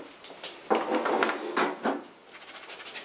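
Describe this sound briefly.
Flat paintbrush scrubbing and dabbing acrylic paint onto a canvas board: a dry rasp of bristles on the painted surface, in uneven strokes with small taps.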